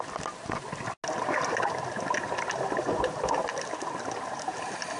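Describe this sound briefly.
Scuba diver breathing through a regulator underwater.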